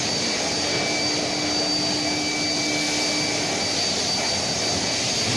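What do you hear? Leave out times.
Induction billet heating furnace line running: a loud steady industrial noise with a high-pitched electrical whine from the induction coils that comes and goes, and a couple of low thumps.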